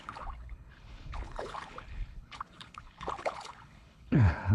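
Water splashing in several short bursts as a hooked panfish thrashes at the surface. Near the end a man gives a brief exclamation that falls in pitch.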